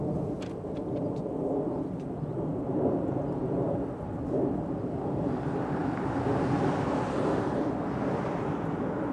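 Wind buffeting the camera's microphone: an uneven low rumble, with a brighter rushing that swells about five and a half seconds in and eases near the end.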